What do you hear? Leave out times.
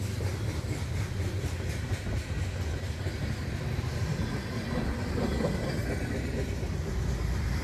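Freight cars of a manifest train rolling past: steady rumble of steel wheels on rail, with clickety-clack over the rail joints.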